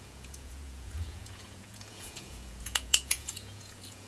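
Small, sharp metallic clicks and taps of fine repair tools against the parts of an opened iPhone during reassembly, with a quick cluster of three louder clicks about three seconds in, over a faint low hum.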